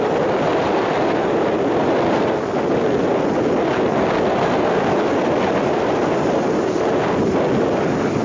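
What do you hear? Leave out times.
Rough surf breaking and washing up a sandy beach in strong wind: a steady, unbroken wash of waves whose loudness hardly changes.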